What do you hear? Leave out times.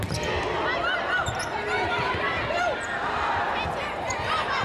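A volleyball rally on a hardwood court: repeated short squeaks of players' shoes on the floor.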